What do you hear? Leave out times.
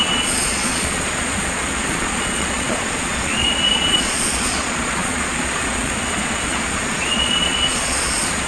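Rainforest ambience.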